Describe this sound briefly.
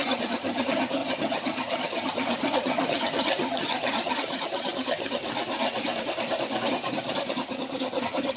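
Felt-tip marker scratching rapidly back and forth on paper in a dense, steady scribble.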